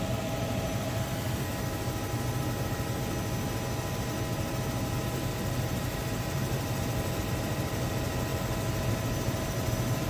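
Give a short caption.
Helicopter heard from inside the cabin in steady flight: a constant low drone with a few steady whining tones above it, unchanging throughout.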